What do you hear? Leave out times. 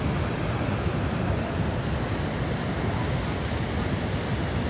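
Waterfall and the swollen river below it rushing, a steady, even noise of heavy water with no breaks.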